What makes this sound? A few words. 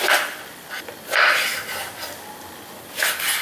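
faucet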